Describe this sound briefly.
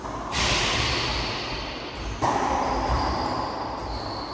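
Racquetball play.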